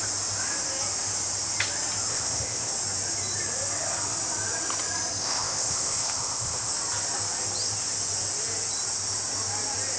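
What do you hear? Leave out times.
Steady, high-pitched shrill drone of a forest insect chorus, unchanging throughout.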